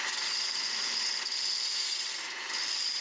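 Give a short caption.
Hand-held turning tool cutting a large wooden workpiece spinning on a lathe.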